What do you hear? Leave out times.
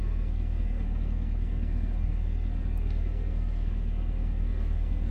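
2021 Chevrolet C8 Corvette's 6.2-litre LT2 V8 with the factory performance exhaust idling steadily in Tour mode, its exhaust valves closed.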